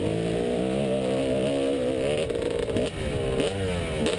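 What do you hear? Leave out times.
Dirt bike engine pulling away and riding on, its pitch rising and falling over and over as the rider works the throttle and gears.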